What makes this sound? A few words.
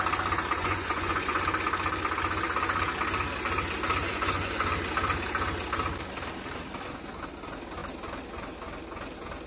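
tractor engine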